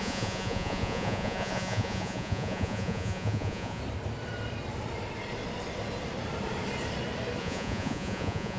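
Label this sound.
freight train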